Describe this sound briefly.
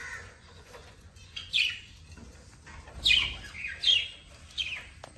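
A flock of budgerigars chirping and chattering.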